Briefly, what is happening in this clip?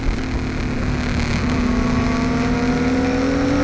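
Ducati 848's V-twin engine at racing speed, recorded onboard.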